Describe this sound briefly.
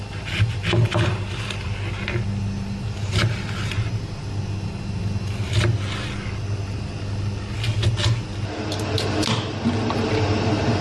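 Kitchen handling sounds, scattered clicks and knocks of a jar and utensils over a steady low hum.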